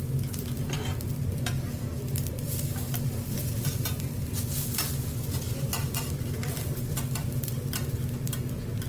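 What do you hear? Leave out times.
Fried rice sizzling on a hot steel teppanyaki griddle while a metal spatula and fork scrape and tap on the plate, giving frequent sharp clicks over a steady low hum.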